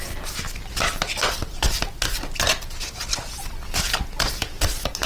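A deck of cards being shuffled by hand: a run of short, papery snaps and flicks, a few a second and unevenly spaced.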